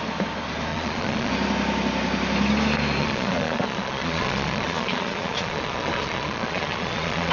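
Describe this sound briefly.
Ford Bronco engine working at crawling speed through a deep trail rut, its pitch rising and falling with the throttle, with a few short knocks.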